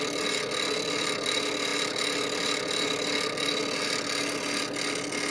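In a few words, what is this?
bench grinder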